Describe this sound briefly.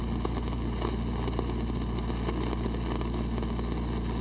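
Lincoln SAE 300 engine-driven welder running steadily under welding load, with the crackle and hiss of a 5/32 E8010 stick electrode burning in the arc on a downhill pass around steel pipe.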